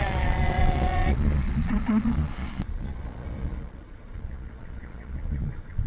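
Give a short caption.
Wind buffeting the microphone.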